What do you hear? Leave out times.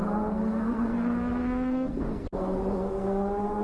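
Kawasaki ZX-6R inline-four sportbike engine running through a newly fitted aftermarket exhaust under riding load. Its note climbs in pitch as it revs and drops back with throttle and gear changes several times. Very loud.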